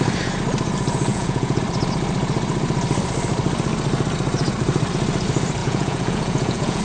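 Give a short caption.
Boat's outboard motor running steadily, a fast even throb while trolling, with a faint steady high whine over it.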